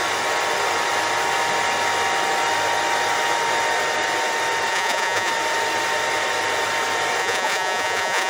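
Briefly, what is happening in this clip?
Steady white noise: an even, constant hiss with a faint, steady high tone running through it.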